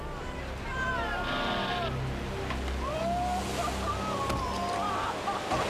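Heavy surf breaking, with a motor running under it and short distant shouts rising and falling through the middle.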